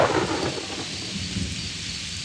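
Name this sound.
thunderstorm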